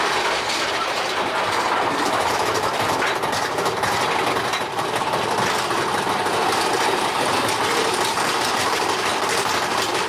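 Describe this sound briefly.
Mine-train roller coaster cars running along the track, heard from on board: a steady loud clatter of wheels on the rails, full of small rapid clicks and rattles.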